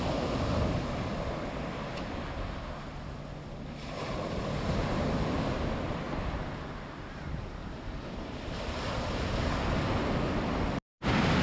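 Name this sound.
ocean waves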